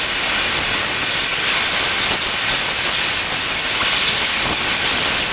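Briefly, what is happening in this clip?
Steady hissing machine noise from a laser engraving setup working on acrylic, with air and fume extraction running.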